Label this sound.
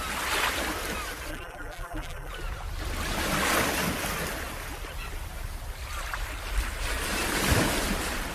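ocean waves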